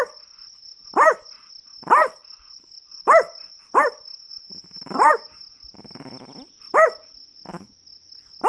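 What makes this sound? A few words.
dog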